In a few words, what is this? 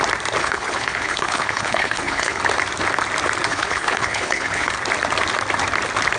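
crowd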